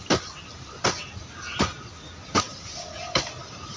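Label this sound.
hoe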